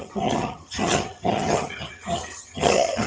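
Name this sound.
dog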